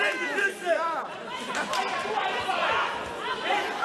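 Many voices talking and calling out over one another, echoing in a large sports hall.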